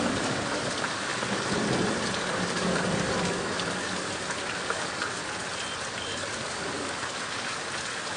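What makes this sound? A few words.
rain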